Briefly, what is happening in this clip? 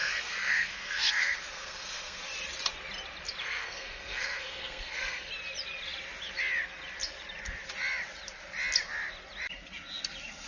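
Crows cawing, many short calls repeated throughout, some close together.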